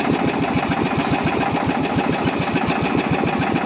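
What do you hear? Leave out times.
Small outrigger fishing boat's engine running steadily, a fast, even chugging as the boat moves along.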